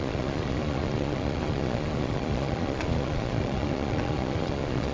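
Steady low hum of background machine noise, with a faint click about three seconds in from small parts being handled.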